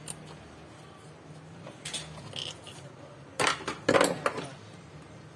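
Metal tools and parts clinking and knocking while a washing machine's drive assembly (motor pulley, belt and large transmission pulley) is worked on by hand. There are a few scattered clicks, with the loudest knocks about three and a half seconds in, over a steady low hum.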